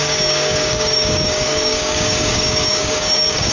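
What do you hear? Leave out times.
Dyson vacuum cleaner motor running steadily, a constant rushing noise with a thin high whine.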